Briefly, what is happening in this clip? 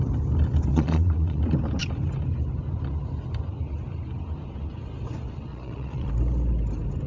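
Car interior noise while driving on a wet road: a steady low engine and road rumble, with a few brief clicks.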